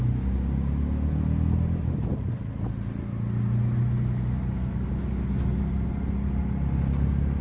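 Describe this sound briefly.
Auto-rickshaw engine running under way, heard from inside the open cabin amid road traffic.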